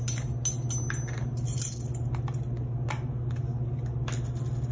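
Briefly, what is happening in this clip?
Metal measuring spoons clinking and jangling against each other and against a ceramic bowl in several bursts of sharp clinks and rattles, as spices are scooped, tapped out and stirred. A steady low hum runs underneath.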